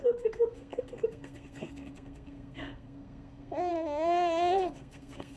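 Baby laughing in a quick run of short giggles at the start, then a single drawn-out wavering coo lasting about a second, just under four seconds in.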